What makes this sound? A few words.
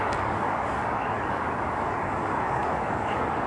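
footsteps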